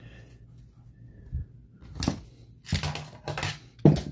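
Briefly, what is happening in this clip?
Cardboard trading cards from a freshly opened 1987 Donruss pack being handled and slid against each other by hand: soft rustling.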